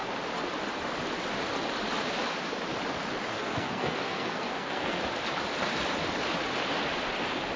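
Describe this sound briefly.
Rushing white water of a river rapid close around a kayak, with paddle strokes splashing.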